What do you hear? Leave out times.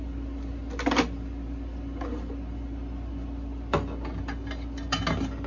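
A steady low electrical hum.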